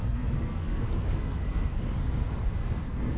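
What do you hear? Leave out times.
Steady low rumble of wind on the microphone as it moves along a path.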